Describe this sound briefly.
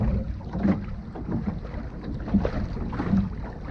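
Water splashing and gurgling along the hull of a small sailing dinghy under way, with wind buffeting the microphone.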